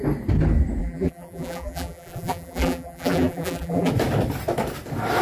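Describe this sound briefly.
Irregular knocks, clicks and scraping of handling and moving about.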